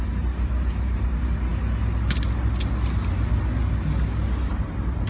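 A few light, sharp metal clicks and clinks as locking pliers (Vise-Grips) are worked onto a van's track rod end ball joint, over a steady low rumble.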